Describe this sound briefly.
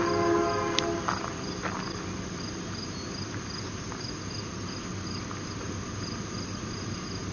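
Steady chorus of crickets and other insects.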